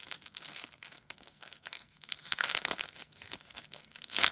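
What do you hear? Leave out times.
Cellophane wrapper of a trading card cello pack crinkling and tearing as it is opened.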